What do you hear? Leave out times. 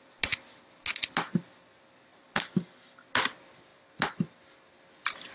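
Computer keyboard and mouse clicks.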